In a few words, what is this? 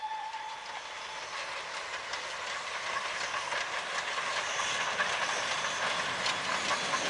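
steam train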